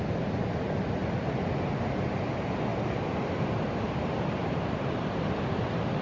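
Large ocean waves breaking, a steady rushing wash of surf and whitewater.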